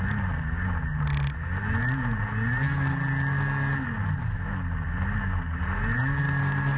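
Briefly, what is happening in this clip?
Snowmobile engine revving as the sled rides through deep powder, its pitch rising and falling over and over.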